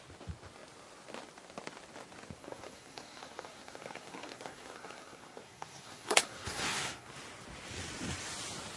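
Light rain pattering on tent canvas, with scattered small ticks. About two-thirds through, a single sharp knock, then a brief rustle and a hiss.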